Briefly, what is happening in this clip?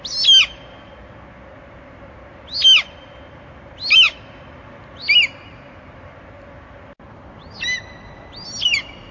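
An eagle calling.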